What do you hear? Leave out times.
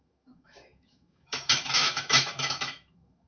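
Handmade Bolesławiec stoneware ladles and serving spoons clinking together.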